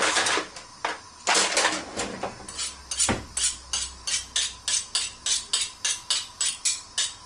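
A kitchen knife being sharpened: quick metal-on-metal scraping strokes, about four a second, after a couple of seconds of clattering and a single knock.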